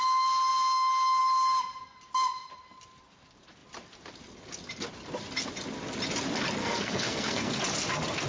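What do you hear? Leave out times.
Narrow-gauge steam locomotive whistle.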